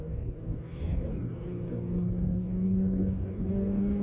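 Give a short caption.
Autocross car's engine revving up and falling back again and again as it is driven through a cone course.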